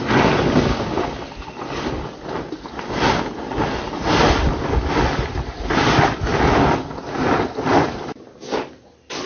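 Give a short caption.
Large plastic tarpaulin rustling and flapping in repeated swishes as it is lifted and shaken out.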